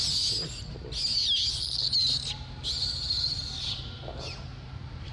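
Baby macaque screaming in distress: long high-pitched cries of about a second each, repeated with short breaks, one dipping in pitch around one and a half seconds in, and a new cry starting near the end.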